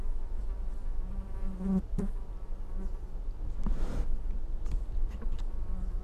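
A flying insect buzzing in short passes, loudest about one and a half seconds in, with a few sharp clicks and a brief rustle about three and a half seconds in.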